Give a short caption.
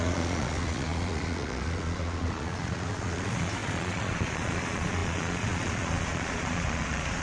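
Road traffic noise at a roundabout.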